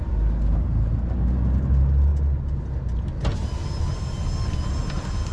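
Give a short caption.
DAF XF 480 truck's six-cylinder diesel engine running at low speed, heard from inside the cab as the truck rolls slowly, a deep rumble that swells and eases.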